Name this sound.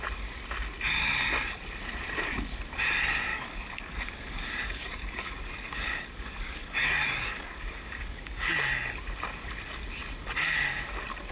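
paddle stroke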